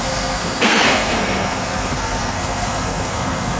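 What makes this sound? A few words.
truck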